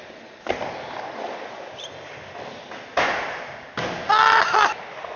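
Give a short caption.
Skateboard on plywood ramps: wheels rolling.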